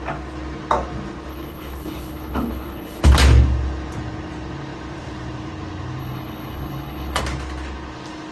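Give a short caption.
Laundry being handled at a front-loading washing machine over a steady low hum.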